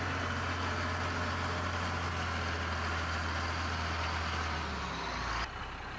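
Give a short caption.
Allis-Chalmers 7045 tractor's six-cylinder diesel engine running loud and steady while rolling out a gravel pad with a land roller.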